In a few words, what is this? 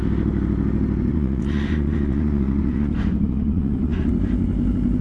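motorcycle engine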